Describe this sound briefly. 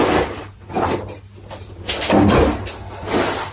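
A paper takeaway food box being handled while eating.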